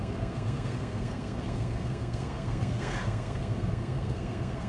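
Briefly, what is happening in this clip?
Curry sauce boiling in a wok over a gas burner turned up high: a steady bubbling with a few louder pops.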